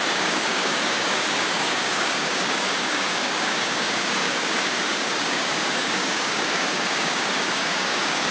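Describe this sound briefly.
Steady rushing of a tall waterfall, its water dropping about 80 m into a rock pool: one even, unbroken hiss.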